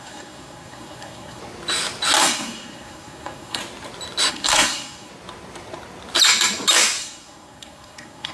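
Cordless drill driving the faceplate screws on a hot tub pump in four short bursts, the last two close together, with the drill's clutch set low to limit the torque as each screw is locked down in a cross pattern.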